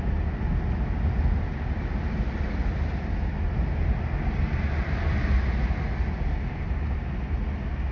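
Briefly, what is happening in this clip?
Steady in-cabin road noise of a Mercedes-Benz W124 cruising on a motorway: a deep rumble of engine and tyres with a wash of wind and road hiss.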